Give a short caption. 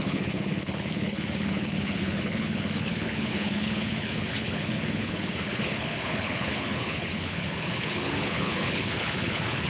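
Steady low rumble of road traffic with motorcycle engines, swelling and fading slowly as vehicles pass.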